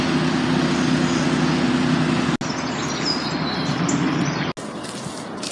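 A steady low mechanical hum, like an engine running, with a few birds chirping over it; it cuts off suddenly about four and a half seconds in, leaving a quieter outdoor background.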